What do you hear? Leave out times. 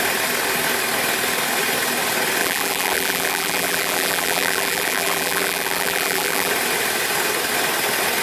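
Bell & Howell Filmo Picture Master 8mm projector running film: a steady whir of its motor and film transport, with a slight extra noise from the newly rubbered idler wheel, which the owner thinks is a little out of round.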